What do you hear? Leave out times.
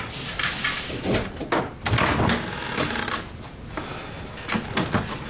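Someone moving about a dark room: scattered knocks and shuffles.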